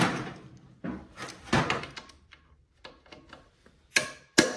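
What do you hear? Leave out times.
A hammer striking a steel tool seated in a tight bolt inside an automatic transmission's bell housing, trying to shock the bolt loose. The blows come in two quick runs of about six, each strike ringing metallically.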